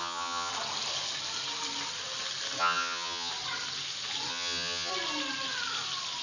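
Whole seasoned snapper sizzling as they shallow-fry in hot oil in a nonstick frying pan: a steady, even hiss.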